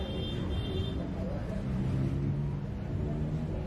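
Low background chatter of a crowd of spectators, with a steady low drone in the second half.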